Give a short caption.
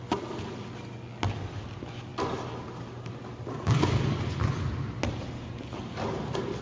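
Basketballs bouncing on a gym floor.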